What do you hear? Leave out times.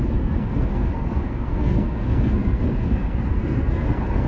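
Steady low rumble of a car driving at highway speed: tyre and engine noise, even and unbroken throughout.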